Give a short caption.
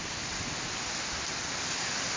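Storm wind and rain: a steady, even rushing hiss that grows slowly louder, with some low wind buffeting on the microphone.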